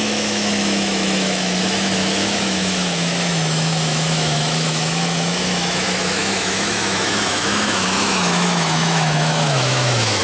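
Pro farm class pulling tractor's diesel engine at full throttle hauling the sled down the track, its pitch sagging slowly as the load builds. Its pitch then falls away steeply near the end as the power comes off at the end of the pull.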